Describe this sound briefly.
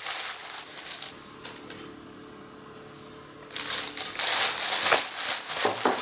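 Plastic-gloved hand tossing and squeezing gulfweed and radish strips in a stainless steel bowl, mixing a seasoned seaweed salad: a crinkling rustle in two spells.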